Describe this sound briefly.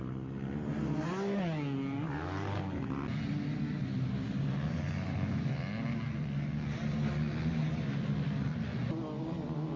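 Several dirt-track racing motorcycles revving hard on a grasstrack, their engine pitch rising and falling with throttle and gear changes as they pass.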